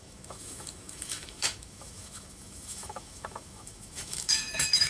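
Soldering tools handled and put down on a workbench: a sharp click a little over a second in, a few faint knocks, then a quick run of metallic clicks and clinks with a short ring near the end.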